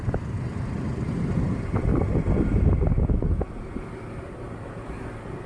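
Wind buffeting the microphone over the low rumble of a moving vehicle, with a few scattered clicks; the rumble drops noticeably about three seconds in.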